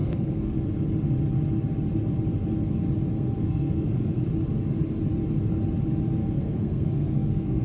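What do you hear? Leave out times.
Boeing 777-300ER's GE90-115B jet engine and airflow heard from inside the cabin during climb-out: a loud, steady low roar with a faint hum.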